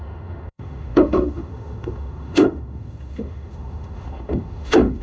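A new hood lift support's socket end being pushed and snapped onto its ball stud: a handful of short, sharp clicks and knocks, the loudest near the middle and near the end.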